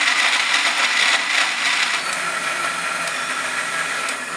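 Electric mixer grinder running steadily, its blades grinding onions, tomatoes, green chillies and coconut pieces into a wet paste; it is switched off near the end and winds down.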